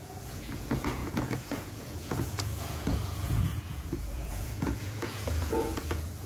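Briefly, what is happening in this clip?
Handling noises: a string of light clicks and knocks with some rubbing as the plastic power plug and cord of a small water dispenser are handled.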